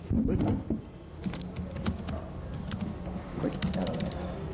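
Laptop keyboard keystrokes, a few scattered clicks as a short shell command is typed, after a brief louder muffled sound about half a second in.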